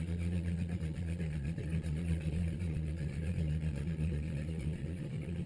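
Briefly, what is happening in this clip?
Twin inboard engines of a 1998 Sea Ray 330 Sundancer cruiser idling in gear at dead slow: a steady, low drone.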